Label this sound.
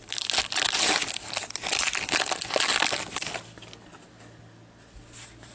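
card wrapper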